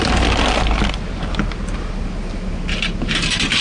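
Metal bowl and metal utensils clinking and clattering as they are handled in a plastic tub, in a cluster of short clinks in the first second and another about three seconds in.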